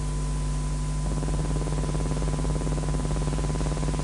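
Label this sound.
electrical hum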